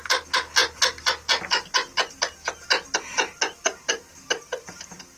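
Hearty laughter in quick, even 'ha-ha' pulses, about five a second, slowing and fading out about four and a half seconds in.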